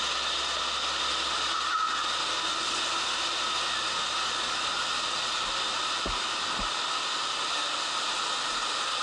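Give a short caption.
KiHa 47 diesel railcar idling at the platform: a steady engine drone with a hiss.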